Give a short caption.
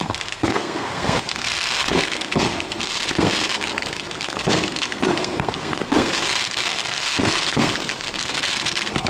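Multi-shot aerial firework cake firing shot after shot.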